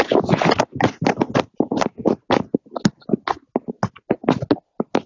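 Rapid irregular tapping and knocking, about four or five sharp strikes a second, crowded together in the first second and then spacing out.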